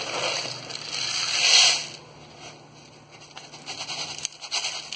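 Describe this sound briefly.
Bonsai substrate of fine gravel and black earth being scooped up and poured from a cut-off plastic bottle into a plastic pot.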